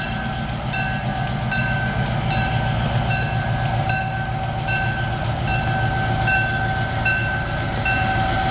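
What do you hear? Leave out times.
Excursion train behind a 4-4-0 steam locomotive rolling past, its coach wheels clicking over the rail joints.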